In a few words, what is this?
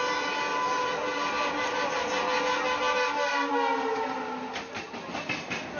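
train horn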